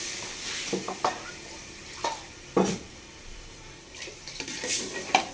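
A plastic bowl and hands knocking and clinking against a steel cooking pot, a string of about ten light, separate knocks, the loudest about two and a half seconds in.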